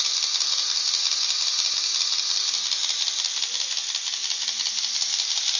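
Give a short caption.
Homemade Lego Technic paper shredder running: its Lego motor and plastic gears give a dense, high-pitched rattling clatter.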